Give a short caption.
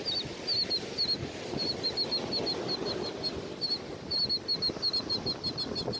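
Surf washing and breaking on the beach, with birds calling in rapid runs of short, high notes that come in several bursts.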